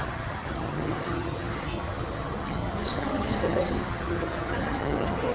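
Small birds calling with short, high, repeated chirps, loudest from about one and a half to three seconds in, over low background noise.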